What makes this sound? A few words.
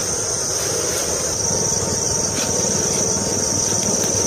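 insects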